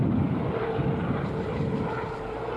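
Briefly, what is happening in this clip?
Airbus H135 (Eurocopter EC135) twin-engine helicopter flying over at a distance: a steady rotor and turbine rush with a steady whine on top.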